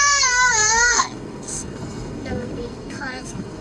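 A young girl's voice belting one long, high, wavering sung note for about a second at the top of her lungs, then dropping to a few faint short vocal sounds. Low car road noise runs underneath.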